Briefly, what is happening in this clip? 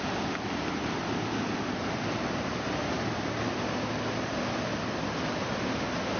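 Floodwater rushing past in a fast, churning torrent, breaking into white water over a fence and debris: a loud, steady rush of water.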